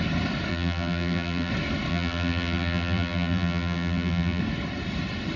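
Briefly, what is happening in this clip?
Steady city road traffic, cars and trams going by.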